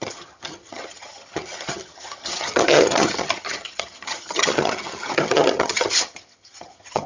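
Cardboard packaging being handled: rustling and scraping of box flaps and inserts, with many light knocks. It is loudest about two and a half seconds in, as an inner box is pulled out of its cardboard insert.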